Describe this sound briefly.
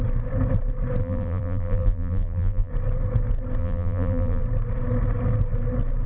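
Steady rumble of wheels rolling over a paved path, picked up by a camera riding on the moving vehicle, with a steady hum and scattered small rattles and clicks.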